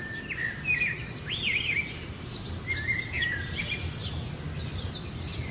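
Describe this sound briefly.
Several songbirds singing and calling, with repeated rapid trills and chirps.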